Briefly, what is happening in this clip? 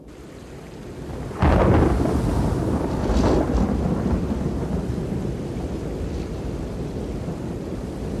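Fast, muddy floodwater rushing.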